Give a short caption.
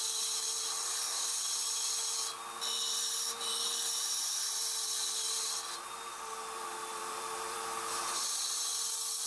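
High-speed pencil grinder with a double-cut carbide burr cutting into a steel chainsaw muffler, enlarging its opening to match a ported exhaust port. A steady high whine under a harsh cutting hiss, and the hiss breaks off for a moment several times as the burr is lifted from the metal.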